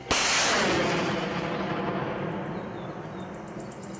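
A rocket fired from a truck-mounted multiple rocket launcher. A sudden blast comes about a third of a second in, followed by a long rushing noise that slowly fades.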